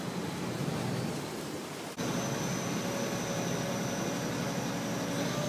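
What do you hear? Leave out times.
A river passenger boat's engine running at speed, with a steady whine over the rush of water along the hull and wake.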